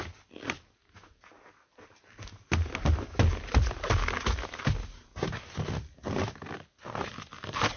Walking up and down wooden steps with snow on them at different speeds.